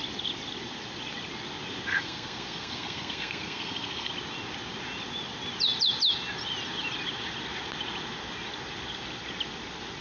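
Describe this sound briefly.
Wild birds calling over a steady outdoor background hiss: scattered short chirps and calls throughout.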